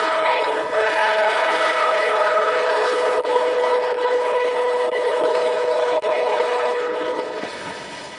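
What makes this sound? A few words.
train horn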